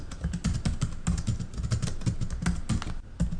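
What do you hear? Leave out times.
Typing on a computer keyboard.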